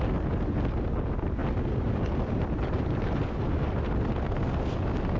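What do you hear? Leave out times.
Wind buffeting the microphone, held out of the open door of a moving passenger train, with the train's running noise underneath; a steady, heavy rush with no let-up.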